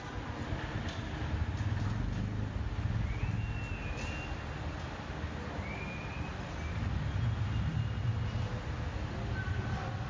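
Small motorcycle engine running steadily on the emission test lane, a low rumble that swells slightly twice.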